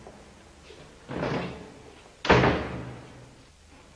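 A door being shut: a softer rush of sound about a second in, then the door closes with a sudden sharp impact about two and a half seconds in, the loudest sound, dying away quickly.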